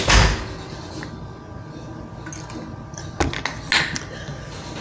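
A short, loud noise as a drink is taken from a plastic bottle. It is followed by quiet, then a few sharp clicks about three and a half seconds in, the loudest just before four seconds, as the bottle is handled and set down.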